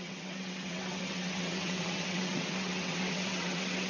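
Santa Fe 3751, a 4-8-4 steam locomotive, standing with a steady hiss and a constant low hum.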